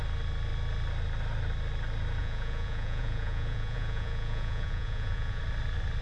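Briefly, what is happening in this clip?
Off-road trial vehicle's engine running steadily at low revs, heard from inside the open cab.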